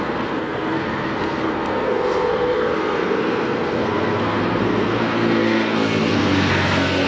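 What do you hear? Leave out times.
Street traffic and rushing wind heard from a moving electric bicycle.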